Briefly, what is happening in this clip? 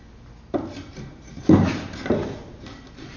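Cordless drill driving wood screws into 2x4 pine.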